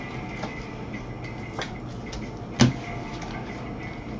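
Baseball cards being handled and set down on a table: a few short, light clicks and taps, the loudest just before three seconds in, over a steady background hum.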